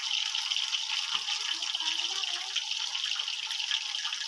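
Chicken kandi skewers deep-frying in hot oil in a frying pan: a steady, dense sizzle with fine crackling.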